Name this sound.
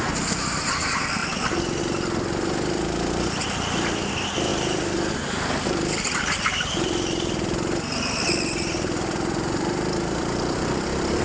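go-kart engine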